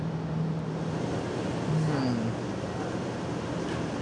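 City street ambience: steady road traffic noise with a low steady hum that fades out about a second in.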